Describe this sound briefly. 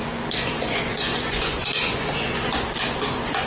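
Chopped onion and garlic sizzling in hot oil in a stainless steel kadai, with a utensil scraping and tapping the pan over and over as they are stirred.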